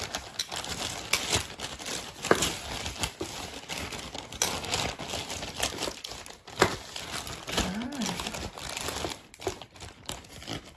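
Plastic takeout container and its clear lid crinkling and crackling as they are handled, with many sharp little clicks.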